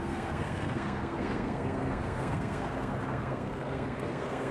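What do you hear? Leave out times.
Helicopter rotor chopping steadily overhead, loud and unbroken, with race vehicle engines beneath it.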